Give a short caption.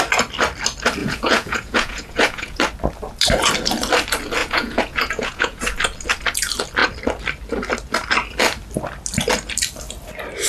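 Close-miked eating of kimchi sausage stew with noodles: dense, wet chewing and clicking mouth sounds.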